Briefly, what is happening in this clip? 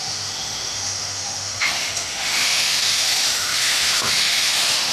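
Thin rice-flour batter hitting a hot tawa: a knock of the bowl at the pan.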